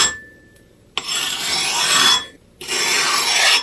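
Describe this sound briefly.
Steel axe blade edge being sharpened on a handheld sharpening stone.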